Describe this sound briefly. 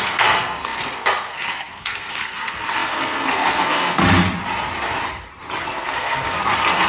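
Battery-powered remote-control toy quad bike driving on a tiled floor: its small electric motor and gears whir steadily.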